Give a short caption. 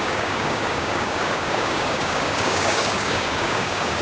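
Steady rush of small ocean waves washing through shallow water over sand.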